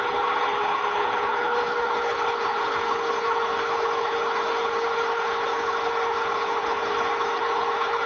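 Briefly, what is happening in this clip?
Router spindle on an MPCNC Primo CNC machine running at speed while a 1/8-inch single-flute end mill cuts slowly through plywood: a steady, even whine.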